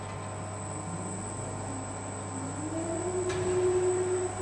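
Steady machinery hum from a cheese vat's motor-driven cutting and stirring frames turning through curd and whey. A mid-pitched tone rises slightly about two and a half seconds in and then holds steady.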